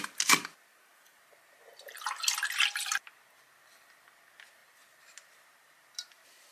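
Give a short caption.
A kitchen knife cutting on a wooden cutting board. A few separate cuts go through rolled fish cakes.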